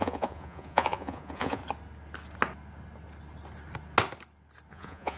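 Scissors snipping and clicking on the thin plastic ties that hold a toy truck in its box: a run of irregular sharp clicks, the loudest about four seconds in.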